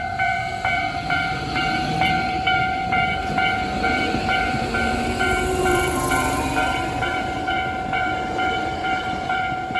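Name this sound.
level crossing bell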